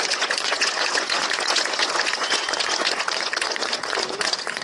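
Crowd applauding, a dense, steady patter of clapping.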